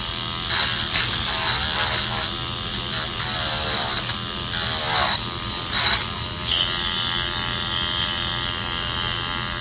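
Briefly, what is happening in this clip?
Handheld electric nail drill with a sanding band bit running steadily.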